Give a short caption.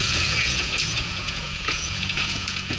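Land Rover engine running at low revs, its pitch stepping up and down, as the vehicle crawls over rough ground into trees, with many sharp cracks and snaps of twigs and brush against the body.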